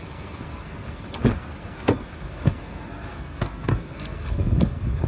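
About six sharp knocks and clicks of a Ford Transit van's door and of someone climbing into the cab. Under them runs a low rumble that grows louder in the last second.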